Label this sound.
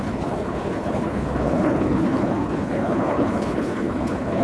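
ambient noise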